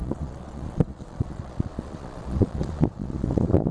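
Wind buffeting the microphone: an uneven low rumble, with a couple of sharper gusts about a second in and again near three seconds.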